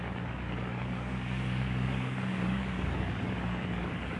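Steady rushing noise of rain and a wet road, under a low, steady engine drone from a vehicle on the move.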